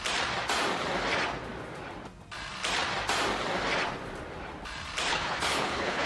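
Rockets firing one after another, each launch a sharp blast trailing off into a rushing sound, about two a second with a couple of short lulls.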